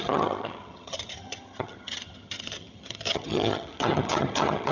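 Vegetable peeler scraping strips off a sweet potato, a few scrapes and light clicks. About four seconds in, a chef's knife starts chopping carrots on a wooden cutting board, quick knocks about four a second.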